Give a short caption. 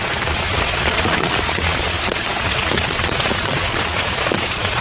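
Steady rain falling on forest foliage, an even hiss dotted with many scattered drop clicks.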